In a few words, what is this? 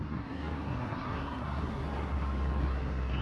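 ani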